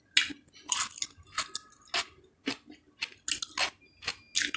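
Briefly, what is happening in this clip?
Honeydew melon being chewed: wet, crunchy chewing of juicy, still slightly firm fruit, coming as quick, irregular bites and chews.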